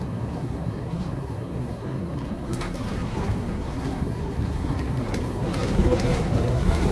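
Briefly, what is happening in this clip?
Airliner cabin noise during the landing roll.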